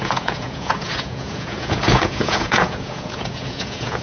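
Planner pages and dividers being handled and set down, giving faint paper rustles and light taps. The loudest come about two seconds in and just before three seconds.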